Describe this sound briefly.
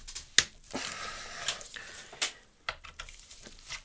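Screwdriver clicking and scraping against a stubborn Phillips-head screw in a cassette deck's metal chassis.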